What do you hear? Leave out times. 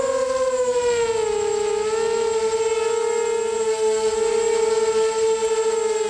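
Electric motors and propellers of a remote-controlled aircraft whining steadily at a high pitch.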